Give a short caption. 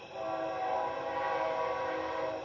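Train horn sounding long, steady chord-like blasts.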